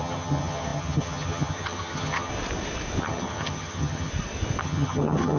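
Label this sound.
footsteps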